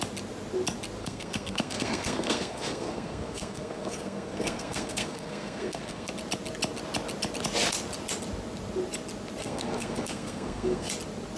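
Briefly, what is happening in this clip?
Hairdressing scissors snipping faintly in quick runs of small clicks over a comb, cutting short dry hair to blend the finished haircut.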